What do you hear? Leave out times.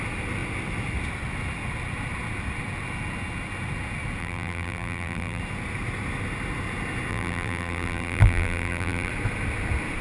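Steady drone of a jump plane's engine and propeller heard from inside the cabin in flight.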